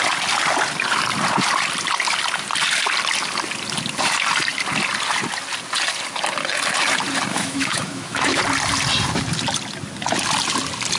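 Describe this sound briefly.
Hands digging and scooping in shallow muddy water.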